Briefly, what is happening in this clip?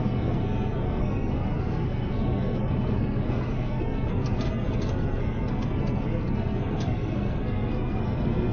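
Combine harvester running, heard from inside the cab: a steady machine drone with a low hum.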